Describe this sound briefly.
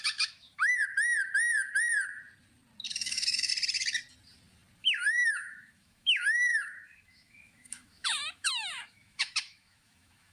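Leaf whistle blown between the lips, imitating bird calls: a run of short, high whistled phrases of fast trills, repeated arching chirps and quick sweeping notes, separated by brief pauses.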